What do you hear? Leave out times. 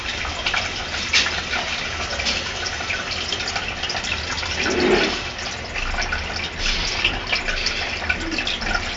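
Water trickling and dripping steadily in a home aquarium, a constant run of small splashes and drops.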